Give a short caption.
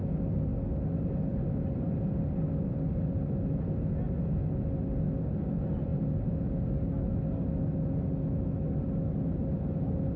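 Cabin noise of an Airbus A319 airliner climbing after takeoff, heard from a window seat over the wing: a steady rush of engine and airflow noise with a constant low hum.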